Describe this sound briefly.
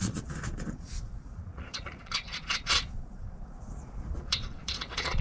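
Washer and hex nut being put on by hand and spun down a bolt on an aluminum Z bracket: a run of small metal clicks, taps and scrapes.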